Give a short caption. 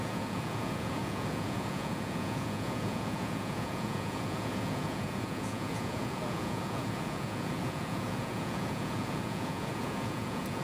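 Cessna single-engine light aircraft in level flight: a steady, loud drone of the piston engine, propeller and airflow, unchanging throughout.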